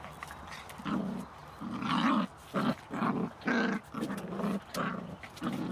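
Puppies play-fighting, one giving a run of short growls, about eight in quick succession, starting about a second in.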